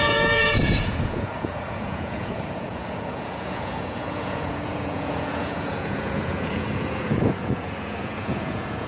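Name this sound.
bus horn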